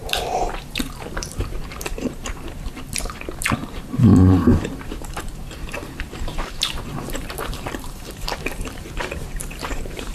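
Close-miked chewing and biting of soft curd-filled pancakes, with many small wet mouth clicks and smacks. About four seconds in there is a brief, louder low hum from one of the eaters.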